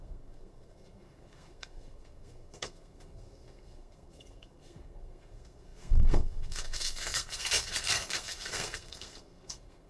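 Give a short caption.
A cardboard blaster box of trading cards being opened, and its foil card packs torn and rustled, in three bursts of crinkling. There is a single loud knock late on.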